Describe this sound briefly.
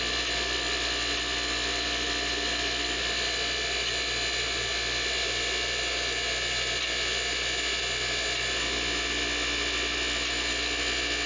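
Powered hydraulic pump running steadily, driving the shop press's cylinder while it pushes a broach through a bored steel piece. A lower hum cuts in and out several times as the press is worked.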